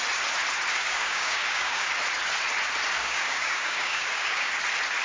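A theatre audience applauding steadily.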